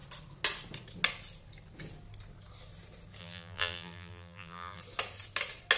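Spoons clinking and scraping against a stainless steel plate while noodles are scooped up and eaten, in irregular sharp clinks.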